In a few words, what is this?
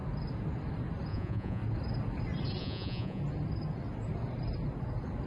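cricket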